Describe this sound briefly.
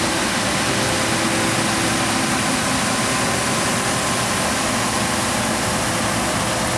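Deutz-Fahr 6090 HTS combine harvester running steadily while harvesting barley: the engine and threshing machinery make a constant drone under a hiss.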